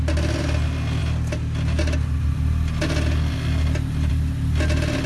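Jeep Wrangler Rubicon's engine running at low, steady revs as the Jeep crawls over rock.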